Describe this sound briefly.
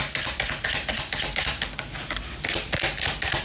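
A deck of tarot cards being shuffled by hand.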